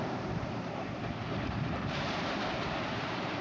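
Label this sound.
ocean surf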